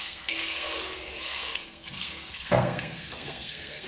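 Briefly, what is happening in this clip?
Water spraying from a handheld shower head onto a baby monkey and into an aluminium basin: a steady hiss, with three louder sudden sounds.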